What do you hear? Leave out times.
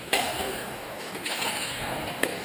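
Ice hockey skates scraping and carving on the rink ice, with three sharp clacks of sticks and puck spread through.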